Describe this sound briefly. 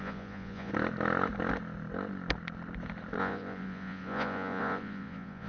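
Off-road dirt bike engine being ridden hard, revving up and dropping back over and over through the gears, with rattling and clattering from the bike over rough ground.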